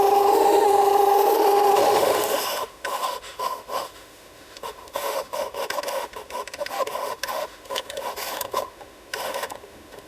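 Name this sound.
lathe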